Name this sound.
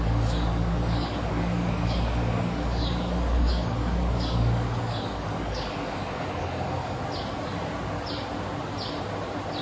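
chirping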